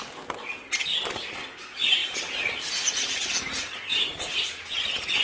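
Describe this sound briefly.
A flock of budgerigars chattering and chirping continuously, with wings fluttering as birds flap around the cage.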